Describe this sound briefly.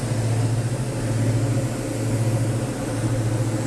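Diamond DA42 Twin Star's twin engines and propellers droning steadily in cruise, heard from inside the cabin.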